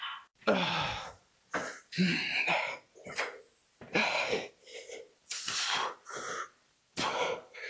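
A man breathing hard through a set of dumbbell lateral raises. He gives a forceful, partly voiced exhale or grunt with each rep, about one a second.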